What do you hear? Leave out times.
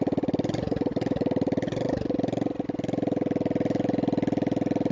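Small gasoline engine of a homemade boat motor running through a homemade exhaust-wrapped muffler, a steady rapid putter.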